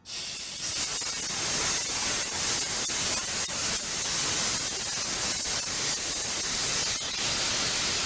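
Compressed air rushing out of the opened drain valve on a truck air brake system's secondary air reservoir. It is a loud, steady hiss that starts suddenly about half a second in, as the tank is drained to test the dual air system.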